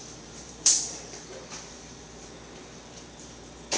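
Kitchen items being handled: a sharp clack about a second in, the loudest sound, and another near the end, over a low steady hiss.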